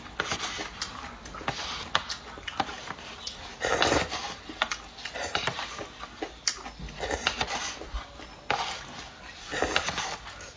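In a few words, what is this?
slurping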